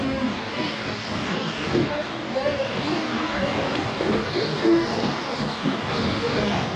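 Several 1/10 2WD electric RC buggies racing on an indoor carpet track: the whine of their 17.5-turn brushless motors repeatedly rising and falling in pitch as they accelerate and brake, over a steady rushing noise of the cars and the hall.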